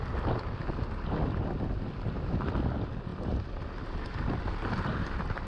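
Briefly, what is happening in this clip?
Wind buffeting the camera microphone as a mountain bike rolls along a gravel track, with the crunch and rattle of the tyres over loose stones.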